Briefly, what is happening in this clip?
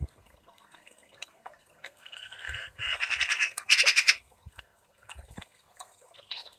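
Koi feeding at the pond surface: scattered small splashes and slurps as their mouths break the water.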